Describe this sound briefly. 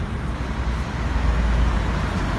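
A car passing by on the street.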